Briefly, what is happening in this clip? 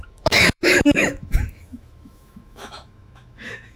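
A man coughing and gasping for breath in harsh bursts.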